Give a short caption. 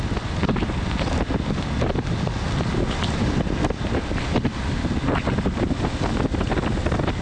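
Wind buffeting the microphone of a GoPro 9 on a moving motorcycle: a steady, heavy low rush with frequent short crackles, masking the bike and traffic.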